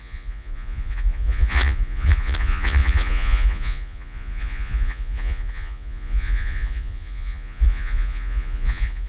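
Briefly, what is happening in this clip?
Skis hissing over snow, with wind rumbling against the action camera's microphone.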